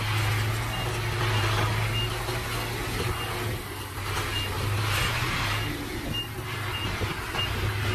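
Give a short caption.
Mini crawler bulldozer's diesel engine running under load as it pushes soil.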